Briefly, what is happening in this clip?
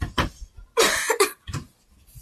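Handling noise: soft thumps, knocks and rustling as plush toys are picked up and moved about on a rug.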